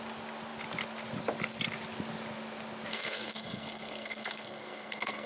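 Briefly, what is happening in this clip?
Fishing rod and reel being handled in a boat: a few short rustles and clicks over a faint steady hum.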